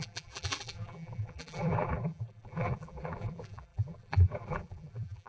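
Paintball marker firing a fast burst of shots, about a dozen a second, near the start, then scattered single shots. Underneath are low rumbling and rustling as the player moves over leaf litter.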